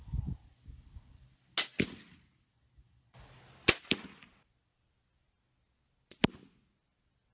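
CenterPoint Sniper Elite crossbow shot, heard three times over as a replay. Each time there is a sharp crack of the string's release, then the smack of the bolt striking an archery bag target about a quarter second later. In the last of the three the two sounds come almost together.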